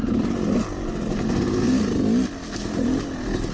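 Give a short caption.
Yamaha YZ250 two-stroke single-cylinder dirt bike engine revving up and down over and over as it is ridden through a muddy trail, heard from the bike itself. The owner says the bike has a roached clutch and a worn top end but still runs.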